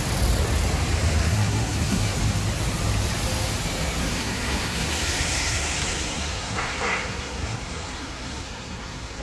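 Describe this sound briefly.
Street traffic on a wet, slushy avenue.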